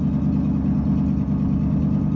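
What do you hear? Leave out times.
The 1960 International B170 grain truck's engine running steadily.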